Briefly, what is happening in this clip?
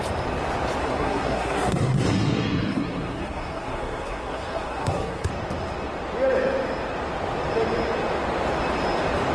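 An aikido partner thrown and landing a breakfall on a padded mat.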